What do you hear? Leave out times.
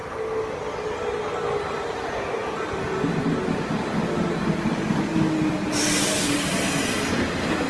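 Orange electric commuter train on the JR Osaka Loop Line pulling into the platform: a motor whine falls steadily in pitch as it slows, over a loud rumble of wheels on rail.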